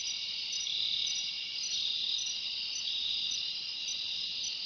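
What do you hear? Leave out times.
Steady chorus of chirping insects, high-pitched and continuous, with quick chirps repeating evenly over it.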